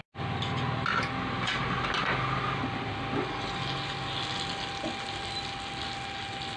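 Chicken sizzling inside a closed double-sided grill pan, a steady hiss, with a few clicks and knocks of the pan being handled about one and a half seconds in.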